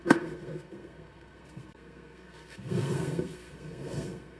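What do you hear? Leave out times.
Small magnetic balls being handled: sheets of balls slid and rubbed between the fingers and against the table, with sharp clicks now and then as balls snap together.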